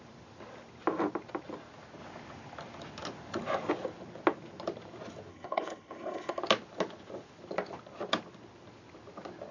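Irregular clicks and light knocks of a hand ratchet and socket extension working the bracket bolts on a plastic car door panel.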